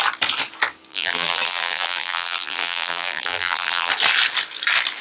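Clear plastic packaging crinkling and rustling as hands handle it, with a short lull about half a second in.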